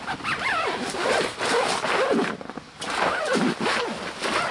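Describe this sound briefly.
Wordless vocal cries or squeals, sliding up and down in pitch in several bursts, over rough rushing noise.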